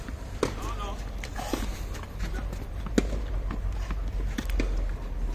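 Tennis balls being hit and bounced on clay courts, a few scattered sharp knocks a second or more apart, with footsteps and faint distant voices over a low steady rumble.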